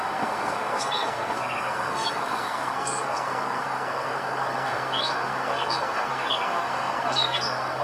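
Small birds chirping over and over, in short high calls, over a steady rushing background noise. A low steady hum comes in about half a second in and grows stronger near the end.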